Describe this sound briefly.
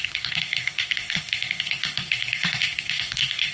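Typing on a Monsgeek M1 keyboard with BerserKeys Wolf Warrior linear switches (full POM, factory hand-lubed, no switch foam).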